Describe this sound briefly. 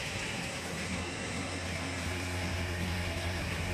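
Mahindra Arjun Novo 605 DI-i tractor's diesel engine running steadily under load, driving a rotavator that churns and splashes through the mud of a flooded paddy field.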